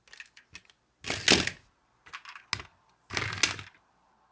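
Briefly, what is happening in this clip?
Diecast alloy toy cars rolled in one after another over a cloth-covered surface.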